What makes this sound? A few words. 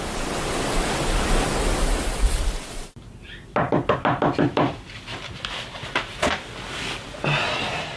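door knock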